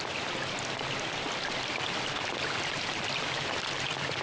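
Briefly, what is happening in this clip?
Steady rain falling.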